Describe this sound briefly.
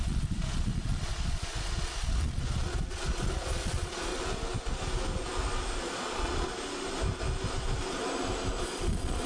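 Yato YT-82185 portable band saw running on its lowest speed setting, its blade cutting slowly through a thick steel angle: a steady high motor whine over the rasp of the teeth in the metal.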